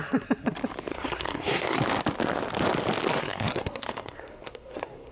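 A 20 kg plastic sack of rice rustling and crinkling as it is hauled up and held against the chest. The rustle peaks in the middle and dies away after about four seconds.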